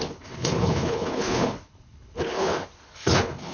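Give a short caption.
Lego combat robots clattering and knocking as they ram each other, plastic bricks hitting bricks and the arena, over the whirr of their drive motors.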